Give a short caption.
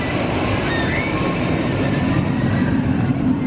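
Rocky Mountain Construction roller coaster train running on its steel track.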